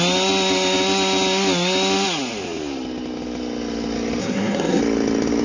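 Neo-tec NS892 chainsaw, a 92cc two-stroke MS660 clone with a cannon muffler, revved sharply up to full throttle at the start and held there for about two and a half seconds, then dropping back to a lower steady speed before falling away near the end.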